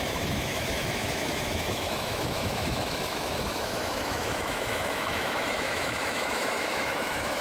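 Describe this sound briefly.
Shallow stream rushing over a low weir of stacked stones.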